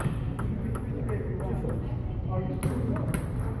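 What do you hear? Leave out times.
Table tennis rally: a celluloid/plastic ping-pong ball being struck back and forth, a quick irregular series of sharp clicks from the ball hitting the paddles and bouncing on the table.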